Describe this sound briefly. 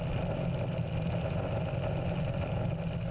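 Small racing hydroplane's engine running steadily at speed, with water rushing and spraying off the hull.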